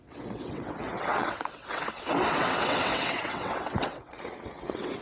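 Dry leaves and brush rustling in a hissing swell that builds to its loudest about two and a half seconds in and then dies down, with a few faint ticks.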